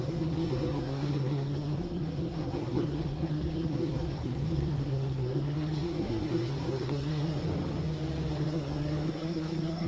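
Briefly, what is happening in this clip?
Electric motors and propellers of a small camera drone in flight, heard close from its onboard camera.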